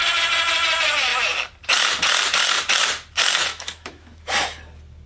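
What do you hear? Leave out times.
Cordless DeWalt drill drilling.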